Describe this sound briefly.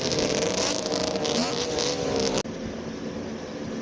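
Racing snowmobile engines running at high revs, their pitch wavering.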